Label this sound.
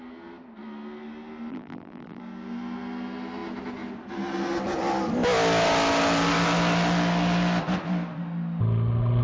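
car engine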